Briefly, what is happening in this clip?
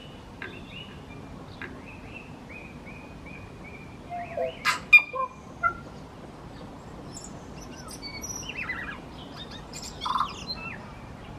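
Tui singing in bursts of mixed notes, sharp clicks and whistles, including one held note.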